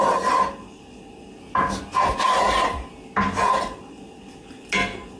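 Wooden spoon scraping and rubbing half-melted butter around a cast iron skillet, in about five separate strokes.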